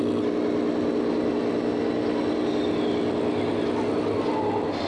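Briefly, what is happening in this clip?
A scale RC truck's engine-sound module plays a steady diesel truck idle.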